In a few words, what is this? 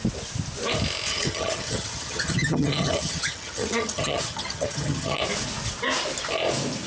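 pig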